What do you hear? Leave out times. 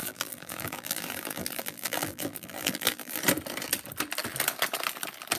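Clear plastic packaging crinkling and crackling as an action figure is worked loose from it by hand.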